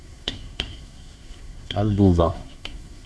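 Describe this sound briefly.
Chalk tapping and clicking against a chalkboard as Arabic script is written.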